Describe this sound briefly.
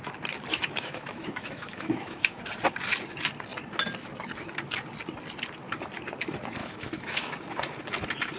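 People eating biryani by hand: steady chewing and wet lip-smacking, with many small clicks and rustles as rice is scooped from the tray and pushed into the mouth.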